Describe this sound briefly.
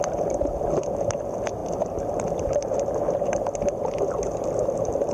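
Underwater ambience picked up by a camera held underwater: a steady muffled rush of water with many scattered crackling clicks.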